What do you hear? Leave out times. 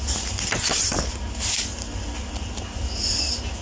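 Pages of a paper bus timetable booklet being handled and turned.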